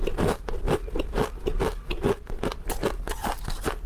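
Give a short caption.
A bite into a block of hard frozen ice.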